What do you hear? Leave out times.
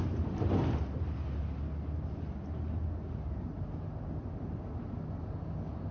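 City bus driving, heard from inside the cabin.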